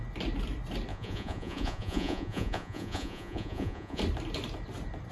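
Metal futon leg being twisted by hand onto a sofa-bed frame: irregular light clicks and scrapes of metal against the frame.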